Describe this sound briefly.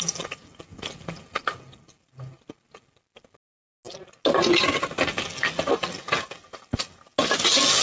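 Sliced onions frying in hot oil in a pressure cooker pot, with a metal spoon stirring them, scraping and clicking against the pot.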